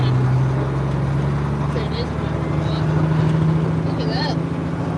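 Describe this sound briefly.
Heavy truck's diesel engine heard from inside the cab while driving slowly on snow, running steadily with its pitch rising and falling several times as the throttle changes.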